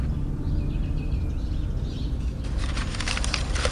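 Paper slips rustling and crinkling as a hand rummages through them in a plastic bowl, starting about two and a half seconds in, over a steady low background rumble.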